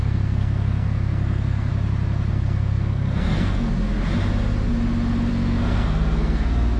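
Enclosed lifeboat's diesel engine running, heard from inside the cabin, its speed stepping up and down several times as the throttle lever is worked.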